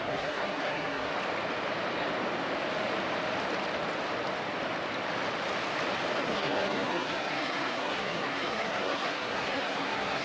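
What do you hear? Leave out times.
Sea water washing and splashing with wind buffeting the microphone, over a faint low steady hum.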